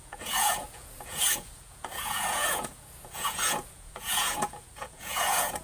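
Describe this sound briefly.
Wood being scraped by hand.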